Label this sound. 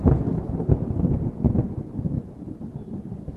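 rumble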